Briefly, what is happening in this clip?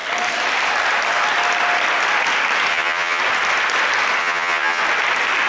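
Audience applauding.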